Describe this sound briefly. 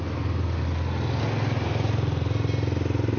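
Motorcycle engine idling steadily close by, a constant low hum with a fast even pulse.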